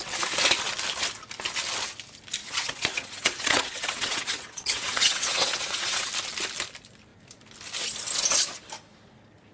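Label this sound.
aluminium foil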